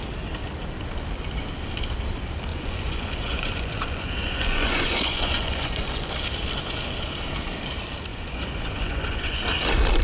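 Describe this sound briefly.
Arrma Senton 4x4 Mega short course RC truck driving on loose gravel: its brushed electric motor and tyres on gravel rise and fall as it moves nearer and farther.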